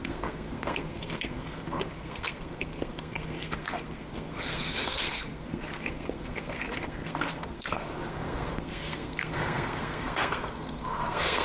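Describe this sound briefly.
Close-miked eating of yukgaejang, spicy beef soup: wet chewing clicks all through, broken by several loud slurps of soup and noodles.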